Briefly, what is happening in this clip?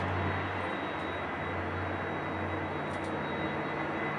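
Jet airliner engines running steadily: a continuous rush of noise with a low hum and a thin high whine, with a few faint clicks.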